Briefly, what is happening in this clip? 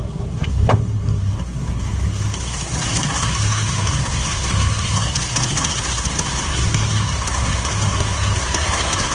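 Car engine idling steadily with a deep, even exhaust rumble, running okay.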